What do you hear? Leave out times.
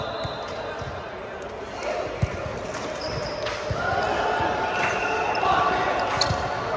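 Volleyball gym sounds: sharp hits and bounces of volleyballs scattered throughout, short high sneaker squeaks on the court floor, and players' voices calling and chattering in a large hall.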